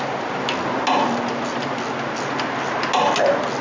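Hand tool clinking against metal while undoing the 12 mm bolt that holds the power steering lines to the steering rack: a few sharp metallic clinks, one about a second in, another near three seconds and one at the end.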